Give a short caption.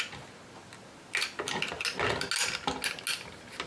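Screwdriver tips prying and scraping at the plastic flywheels on a Nerf Ultra 2's flywheel motors: scattered sharp plastic clicks and short scrapes in small clusters.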